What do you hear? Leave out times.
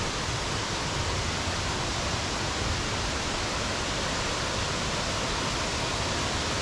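Waterfall.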